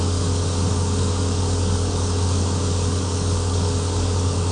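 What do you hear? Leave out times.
Steady low electrical hum with faint hiss, unchanging throughout: the background noise of the voice-over recording, with no other sound.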